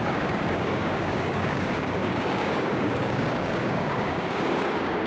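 Dense fireworks barrage: a great many shells bursting at once, merging into one continuous, loud crackle and rumble with no break.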